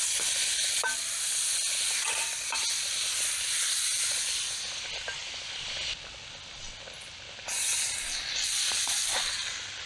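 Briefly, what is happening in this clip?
A wooden spatula scraping and knocking in a carbon-steel frying pan.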